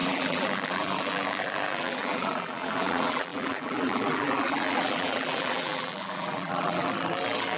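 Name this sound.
go-kart engine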